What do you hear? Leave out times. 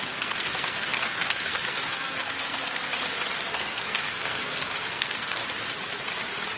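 Model trains running on a layout.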